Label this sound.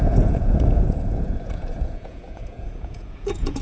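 spoon stirring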